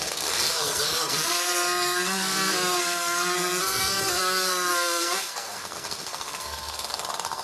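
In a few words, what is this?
chainsaw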